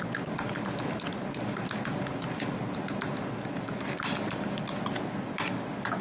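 Computer keyboard being typed on: quick, irregular keystrokes, with a couple of louder key strikes about four seconds in and near the end.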